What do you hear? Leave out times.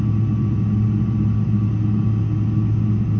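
Steady low drone inside the cabin of a Boeing 777-300ER standing on the ground, its GE90 engines idling, with a few faint steady whines above it.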